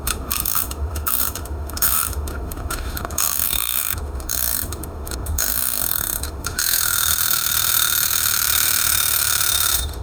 Sound effects > Objects / House appliances
CLOCKMech-Blue Snowball Microphone, MCU Timer, Winding, Bell Ringing Nicholas Judy TDC
A timer winding, then bell ringing.
Blue-brand, Blue-Snowball, ring, timer, wind